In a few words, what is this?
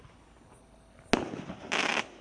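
firework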